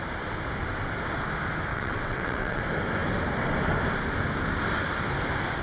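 Steady rush of sea surf breaking at the foot of the cliff, swelling a little about two and a half to four and a half seconds in.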